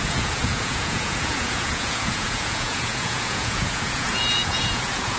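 Small sea waves breaking and washing up a sandy shoreline, a steady rush of surf. A brief high-pitched call cuts through about four and a half seconds in.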